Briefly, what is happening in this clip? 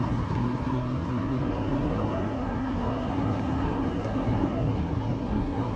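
ATV engine running under throttle on a sandy dirt trail, its pitch climbing slowly as the quad picks up speed.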